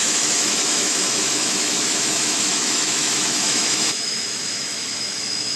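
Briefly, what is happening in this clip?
Wide belt sander running: a loud steady hiss and motor noise.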